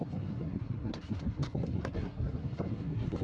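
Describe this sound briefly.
Wind buffeting the microphone over water washing against the hull of a small outrigger boat, a steady low rush, with a few light knocks on the boat.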